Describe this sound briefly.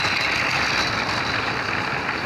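Motorised LEGO train running along plastic track: a steady rumble and fast clatter of wheels and motor, picked up by a camera riding on the train.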